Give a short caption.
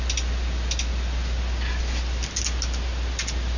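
Typing on a computer keyboard.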